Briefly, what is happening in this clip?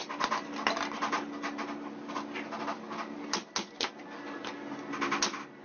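Pneumatic brad nailer firing nails into wooden boards: repeated sharp shots mixed with knocks of boards being set down and positioned.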